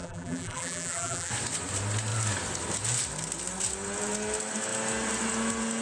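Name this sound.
juicer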